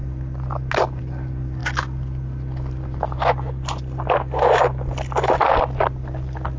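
Cardboard and plastic parcel packaging being torn open and crumpled by hand: sharp irregular crackles and rustles, which grow denser and louder about two-thirds of the way through.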